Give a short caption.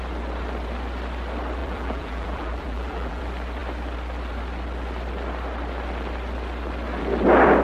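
Steady hiss and low hum of an old 1930 film soundtrack.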